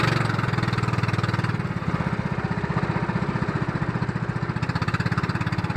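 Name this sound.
boat engine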